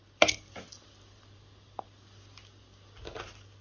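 Fingertip taps and handling on an AudioCodes C470HD desk phone's touchscreen: a quick cluster of clicks about half a second in, a single short tick at two seconds and a soft scuff a little after three seconds, over a faint steady low hum.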